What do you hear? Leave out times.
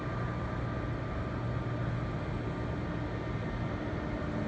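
Steady airport apron noise.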